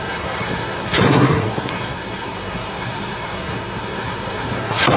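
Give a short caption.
Bajiquan stamping steps.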